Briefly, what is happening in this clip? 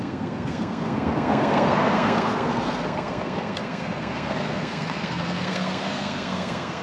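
Two cars passing on a road one after another.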